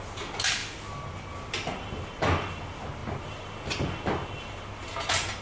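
Hard clunks and clinks of a small four-stroke brush-cutter engine block and hand tools being handled and set down on a work table. There are about six knocks, the loudest a little past one and a half seconds in, over a low steady hum.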